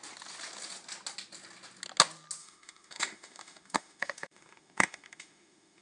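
Rustling with a handful of sharp knocks and clicks, the loudest about two seconds in, followed by a brief ringing tone.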